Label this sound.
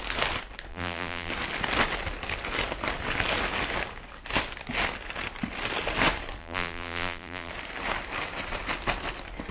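plastic packaging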